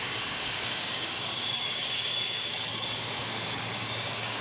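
Jet engine running steadily, a constant rushing noise with a high whine that comes out more clearly about two seconds in.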